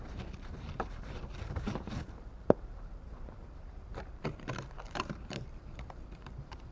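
Snow brush and ice scraper working frozen snow and ice off a car's windows: irregular short scratches and crunchy clicks, with one sharp click about two and a half seconds in.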